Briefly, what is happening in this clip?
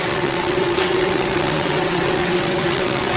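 PVC buckle plate extrusion line running: a loud, steady machine hum and hiss with a constant tone.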